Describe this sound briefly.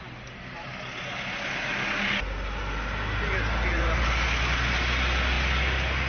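Road traffic.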